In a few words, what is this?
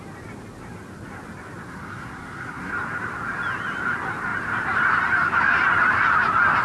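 goose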